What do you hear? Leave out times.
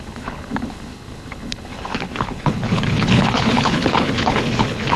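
Horse's hooves clopping and the wheels of a horse-drawn carriage rattling on a street.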